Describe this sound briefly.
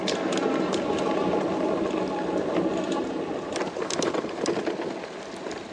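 Rolling noise of a fat-tire electric bike riding over a bumpy dirt and grass track, steady.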